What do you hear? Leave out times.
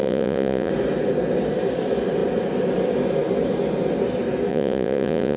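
Forge running with a steady rushing noise while a 1084 high-carbon steel knife blade heats inside it toward its hardening temperature.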